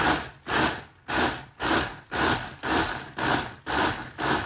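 Blender being pulsed in short, even bursts, about two a second, each spin starting sharply and fading, as it churns a thick mix of soaked puppy kibble and hot water into mush.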